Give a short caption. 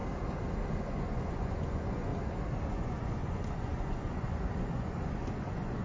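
Steady in-cabin road noise of a car driving on snow-covered roads: engine and tyres on packed snow. It grows slightly louder as the car picks up speed after the turn.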